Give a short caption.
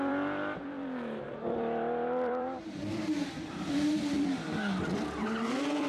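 Porsche 911 rally car's air-cooled flat-six revving hard through repeated gear changes.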